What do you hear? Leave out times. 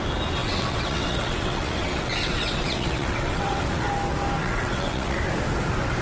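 Outdoor ambience.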